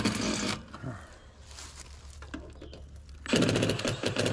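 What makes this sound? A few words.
power drill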